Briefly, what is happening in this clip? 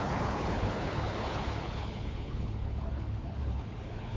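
Small waves washing up on a sandy shore.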